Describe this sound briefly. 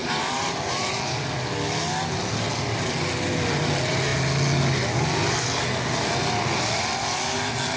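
Several figure-8 stock-car engines racing together, many engines overlapping and revving up and down continuously.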